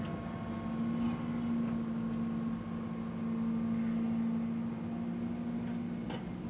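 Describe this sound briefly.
Excavator's diesel engine running steadily, heard from inside the cab as the boom and bucket work.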